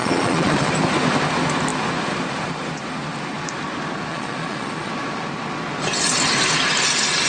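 A steady hiss from the hot Instant Pot inner pot after sautéing, then broth poured from a glass measuring jug into the hot pot about five and a half seconds in, splashing and hissing as it deglazes the bottom.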